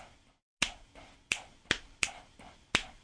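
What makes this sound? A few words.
clicks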